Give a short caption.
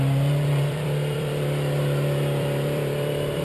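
Off-road 4x4 competition vehicle's engine held at high revs under load as it climbs a steep muddy hill.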